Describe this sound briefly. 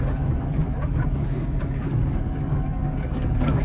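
A heavy machine's engine running steadily while the hydraulic loader arm swings, with squeaks, creaks and occasional clicks from the moving machinery.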